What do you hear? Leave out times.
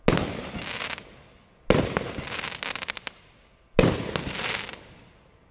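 A 25-shot, 30 mm consumer firework cake (Triplex TXB031 Bandit) firing shot after shot. Each shot is a sharp bang.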